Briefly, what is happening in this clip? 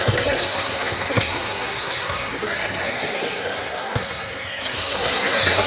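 Gymnasium ambience: basketballs bouncing on a hardwood court and indistinct voices of children and adults, echoing in a large hall.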